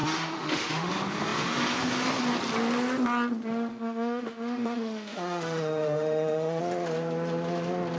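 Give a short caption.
Suzuki Swift rally car's four-cylinder engine driven hard, its pitch climbing steadily under full throttle and dropping sharply at gear changes and lifts. Several separate passes follow one another, the sound changing abruptly where the shots cut.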